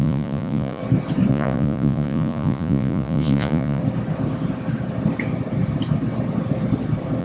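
Room tone: a steady low hum with a faint constant tone above it and a few faint, scattered clicks.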